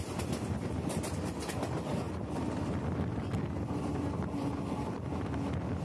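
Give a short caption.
Indian Railways passenger train running at speed, heard from the side of the moving coach: a steady rumble and rattle of wheels on the track with scattered clicks, and wind buffeting the microphone.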